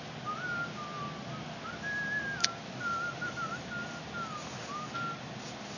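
A person whistling a tune by mouth: a string of short notes stepping up and down, with a sharp click about two and a half seconds in, over a steady low background hum.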